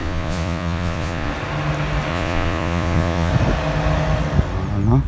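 An engine running steadily with a low hum, its pitch rising near the end before it cuts off suddenly.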